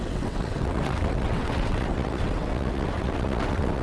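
Heavy wind buffeting on the microphone of a phone carried on a moving motorcycle at highway speed, about 60–70 km/h. Road and engine noise lie under the wind.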